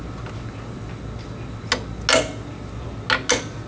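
Calibration object and its plates being handled and snapped onto the magnetic mounts inside a 3Shape D2000 dental scanner: a faint click, then a louder clack about two seconds in, and two quick sharp clicks near the end, over a low steady hum.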